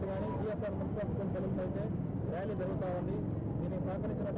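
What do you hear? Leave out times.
Speech only: a man talking steadily into a microphone, over a steady low background hum.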